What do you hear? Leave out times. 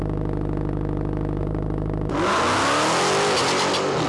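Supercharged 6.2-litre Hemi V8 of a Dodge Challenger SRT Demon revving up and down several times.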